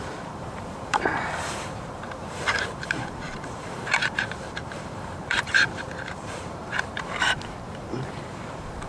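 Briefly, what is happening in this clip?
Knife blade working a tin can open along its seam.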